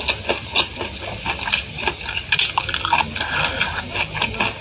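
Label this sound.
chewing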